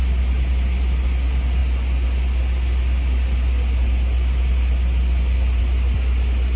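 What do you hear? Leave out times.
Low, steady rumble of a Boeing 787-9 Dreamliner's jet engines passing high overhead.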